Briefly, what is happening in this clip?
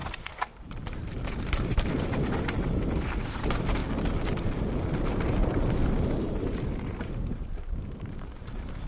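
Mountain bike descending a dirt singletrack at speed: tyres rolling over packed dirt and dry leaves, with frequent sharp rattles and knocks from the bike over bumps, under a steady rush of wind on the microphone.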